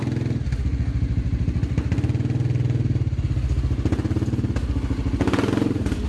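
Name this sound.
ATV engine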